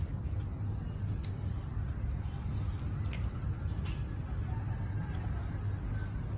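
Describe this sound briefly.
Steady high-pitched insect trill over a low hum.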